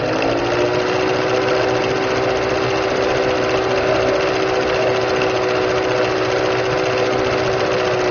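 Film projector running: a rapid, steady mechanical clatter over a motor hum that rises in pitch as it gets up to speed at the start and then holds. A single click comes near the end, then it stops.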